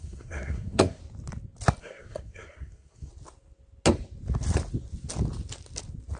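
Irregular sharp knocks and clunks over a low rumble, the loudest about half a second in, with a quieter stretch in the middle.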